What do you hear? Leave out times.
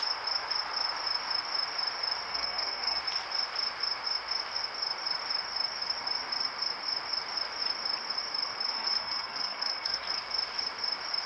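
A chorus of night insects trilling: a high-pitched, evenly pulsing chirr, with a fainter steady tone lower down and a few faint ticks.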